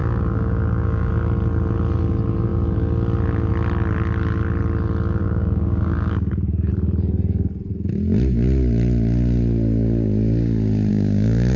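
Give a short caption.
Quad bike engines revving hard under load as they climb a steep sand dune.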